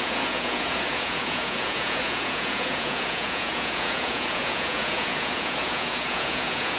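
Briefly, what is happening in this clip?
Syringe assembly machine running: a steady, even rushing noise with faint steady hums underneath.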